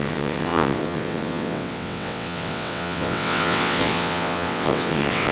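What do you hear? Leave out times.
Road traffic passing.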